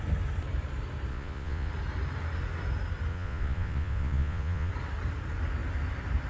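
A moving vehicle's steady low rumble, with an even hiss of road and wind noise over it.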